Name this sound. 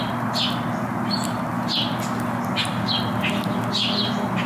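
sparrow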